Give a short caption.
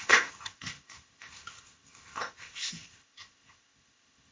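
Sheets of corrugated cardboard and paper being picked up and slid across a tabletop.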